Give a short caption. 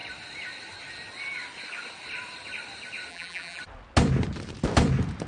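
Night jungle ambience of steady insect trilling and bird chirps.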